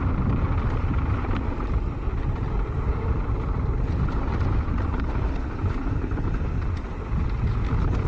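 Wind buffeting the microphone and mountain bike tyres rolling fast over a dirt trail: a steady loud rushing, with scattered small rattles and knocks from the bike over bumps.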